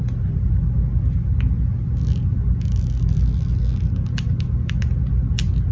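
Clear plastic shrink wrap being peeled off an iPhone box: scattered crinkles and ticks, with a longer tearing rustle about two to four seconds in, over a steady low hum.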